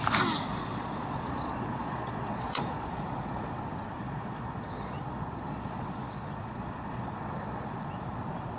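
Fishing rod and reel during a cast: a brief swish just after the start, then one sharp click a little under three seconds in, over a steady faint outdoor background.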